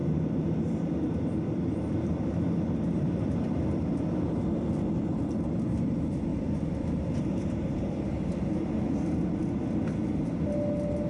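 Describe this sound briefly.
Cabin noise of a Boeing 737-800 taxiing, its CFM56-7B turbofan engines running at low taxi power as a steady low rumble with a steady hum. Two brief tones.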